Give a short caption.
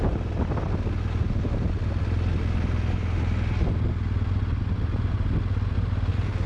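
BMW R1200RT's flat-twin engine running under way, a steady low drone whose pitch rises and falls a few times as the bike accelerates and eases off.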